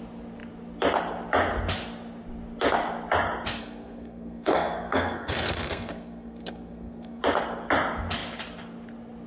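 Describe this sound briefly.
Table tennis balls clicking off the table and a rubber-faced paddle during backhand push practice.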